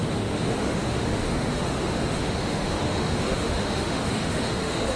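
Outdoor ambience: a steady rushing noise with a continuous high insect trill over it, and short high chirps repeating about twice a second.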